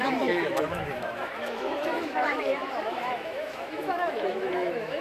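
Several people talking at once: overlapping, indistinct chatter of voices.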